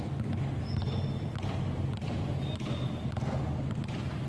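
Two basketballs being dribbled at the same time on a concrete court, a steady run of short bounces. Under the bounces runs a steady low hum.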